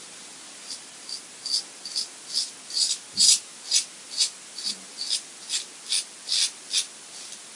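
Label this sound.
safety razor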